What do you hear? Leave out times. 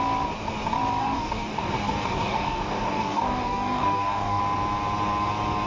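Tomos Targa moped's small single-cylinder two-stroke engine running under way.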